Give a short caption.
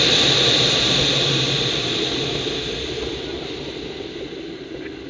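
Air rushing over a glider's canopy during aerobatic manoeuvres, with no engine.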